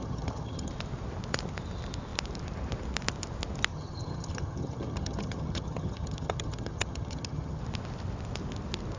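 Open wood campfire crackling, with irregular sharp pops and snaps scattered through, the loudest about three and a half seconds in.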